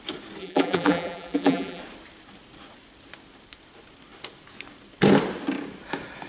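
Scattered light clicks and rustles of hands working the rubber windshield washer hose off the wiper arm, with a few sharper clicks about a half to one and a half seconds in and a louder rustle about five seconds in.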